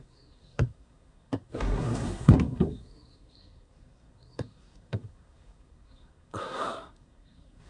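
Sliding door run along its track for about a second, ending in a knock as it shuts, among slow single footsteps on a wooden floor. Faint chirping in the background.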